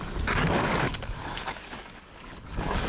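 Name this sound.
skis on snow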